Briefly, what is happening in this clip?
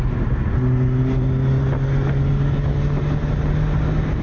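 Tuned Peugeot 206 2.0 HDi four-cylinder turbodiesel, with a larger TD04L turbo, decat and silencer delete, pulling under load as the car is driven hard.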